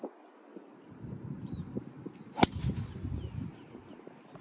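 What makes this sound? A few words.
golf club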